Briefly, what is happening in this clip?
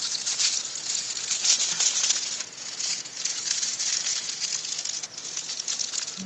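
Thin household aluminium foil crinkling in the hands as it is wrapped around a branch, a steady run of small crackles.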